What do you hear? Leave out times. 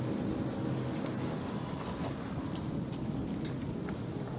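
Motorboat engine drone.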